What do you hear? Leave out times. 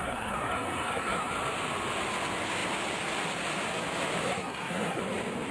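Jet engines of four Blue Angels F/A-18 Hornets flying over in diamond formation: a loud, steady roar with a whine that slowly falls in pitch as they pass.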